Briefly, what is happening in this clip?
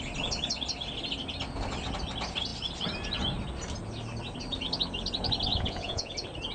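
Many small aviary finches chirping and twittering without pause: quick, overlapping high calls from several birds at once.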